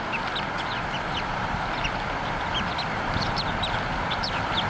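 Newly hatched bald eagle chick peeping: many short, high, slightly falling peeps in quick, irregular succession, over a steady hiss.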